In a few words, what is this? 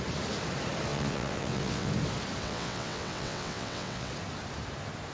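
thunderstorm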